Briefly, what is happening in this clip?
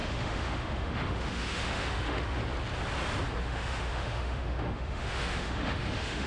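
Boat engine running at a steady low hum while trolling, with wind buffeting the microphone and water rushing past the hull in recurring surges.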